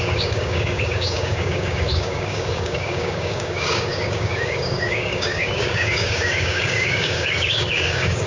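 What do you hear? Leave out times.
Songbirds chirping and whistling on and off over a steady low background hum.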